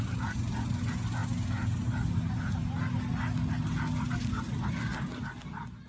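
Puppies whimpering and yipping in short repeated cries while straining on their leashes, over a steady low rumble. The sound fades out and stops just before the end.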